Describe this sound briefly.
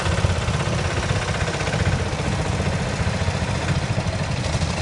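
Small engines of two-wheel walking tractors running steadily as they pull ploughs through the soil.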